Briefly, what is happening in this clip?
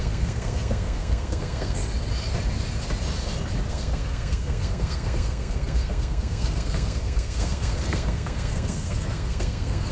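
Loaded tank cars of a freight train rolling past: a steady low rumble of steel wheels on rail, with a running clatter of clicks as the wheels cross the rail joints.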